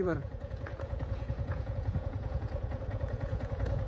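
Motorcycle engine idling, a low steady rumble, after a brief trailing word at the start.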